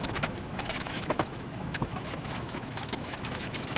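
Scattered light clicks and taps of hands working ribbon against a wooden door, over a steady background hiss.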